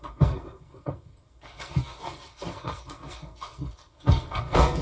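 Scattered knocks and thumps from neighbourhood construction work, heard from inside the house, with a louder burst of clattering about four seconds in.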